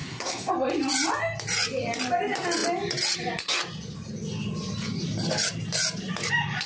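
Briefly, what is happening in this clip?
A metal spoon scrapes and clinks against an aluminium pan as chopped onion and garlic are stirred in butter. A rooster crows repeatedly in the background.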